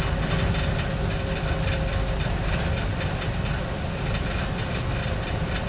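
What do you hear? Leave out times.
Bombardier Innovia APM 100 light-rail car running along its guideway on rubber tyres, with a heavy steady rumble.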